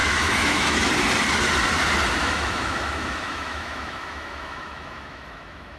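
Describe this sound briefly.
JR West Special Rapid Service electric train passing through the station at speed without stopping.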